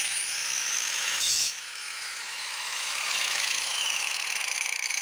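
Angle grinder running and grinding metal, throwing a short burst of sparks. It comes in abruptly just after the start, drops in level a little under one and a half seconds in, then slowly builds again.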